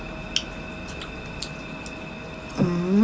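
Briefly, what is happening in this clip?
Wet mouth sounds and soft clicks of someone chewing a grape.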